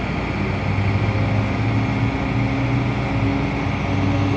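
Steady low hum of a running vehicle engine over outdoor street noise. The hum swells and eases slightly, with no sharp events.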